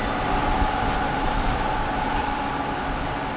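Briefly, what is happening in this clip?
Engines of a large motor yacht and its escorting tugboat running.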